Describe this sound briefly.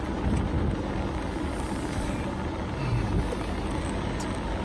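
Steady rumble of a car heard from inside its cabin, with a few faint ticks.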